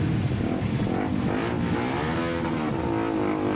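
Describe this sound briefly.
A large group of motorcycle engines running and revving together.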